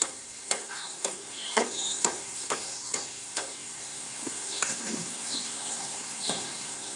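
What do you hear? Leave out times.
Machete chopping into a green bamboo pole.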